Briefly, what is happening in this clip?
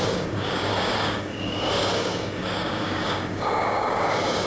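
A man breathing heavily and unevenly.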